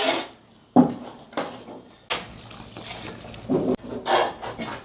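A shovel scraping through a pile of sand and cement on a concrete floor in about five separate strokes, mixing mortar.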